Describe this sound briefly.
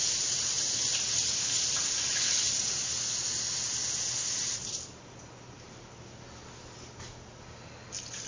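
Kitchen tap running to draw the two cups of water for the rice.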